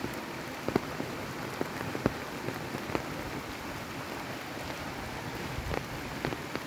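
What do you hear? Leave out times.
Heavy rain falling on standing floodwater.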